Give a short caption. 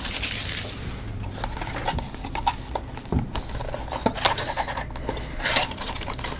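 Plastic shrink-wrap crinkling and tearing as it is pulled off a 2019 Topps Triple Threads baseball card box.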